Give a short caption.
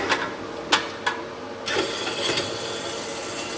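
A machine mechanism working in short bursts of motor whine, with scattered clicks and knocks over a faint steady hum.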